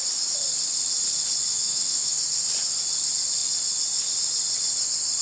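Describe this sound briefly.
A steady, high-pitched insect chorus drones, the loudest sound.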